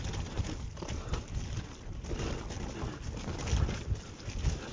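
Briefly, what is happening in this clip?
Mountain bike ridden fast down a wet, muddy enduro trail, heard close up: wind rushing over the microphone, tyres scrubbing and splashing through mud, and the bike rattling and knocking over bumps.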